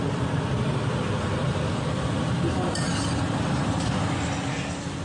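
Ground meat sizzling in a stainless steel skillet as it is stirred with a utensil, with one sharp clink of the utensil against the pan about two and a half seconds in.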